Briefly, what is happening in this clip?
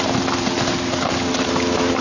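Hoofbeats of two horses cantering and galloping loose on a soft dirt arena.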